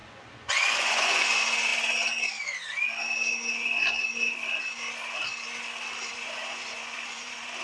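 Electric hand blender with a whisk attachment switching on about a second in and running with a steady high whine, whipping chilled cream. Its pitch dips briefly a couple of seconds later and then recovers.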